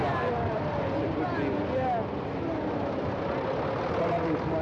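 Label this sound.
street ambience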